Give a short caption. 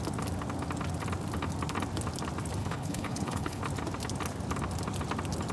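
Icy precipitation from an ice storm pattering steadily: a faint, dense run of tiny ticks.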